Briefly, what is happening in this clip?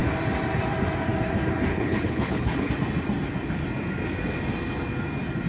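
Caltrain bilevel passenger cars rolling past close by, their wheels clattering over the rails.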